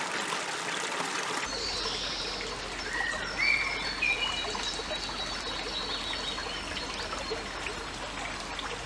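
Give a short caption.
Small stony forest stream trickling steadily over rocks, with birds chirping on and off above it.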